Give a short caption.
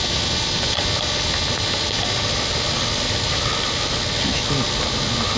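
Steady hiss and hum of a camcorder's own noise.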